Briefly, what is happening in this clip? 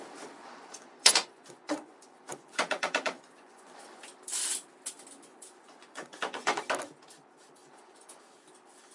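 Clattering of an aluminium ladder being handled and climbed and of a long timber board being pulled down from the roof rafters: a string of sharp knocks, with two short runs of quick rattling.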